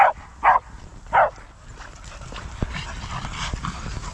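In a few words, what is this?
dog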